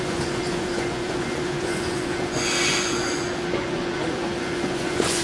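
Shinano Railway 115 series electric train standing at the platform with its equipment running: a steady hum under a noisy background, with a short high-pitched hiss about two and a half seconds in.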